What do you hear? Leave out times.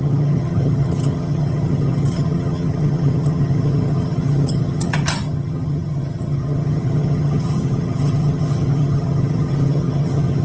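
Scissors snipping threads and fabric in short, scattered clicks over a steady low electrical hum.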